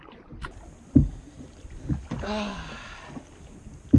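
Long wooden paddles working a small open boat through the water: sharp thuds about a second apart with the strokes. A short voice with falling pitch comes about two and a half seconds in.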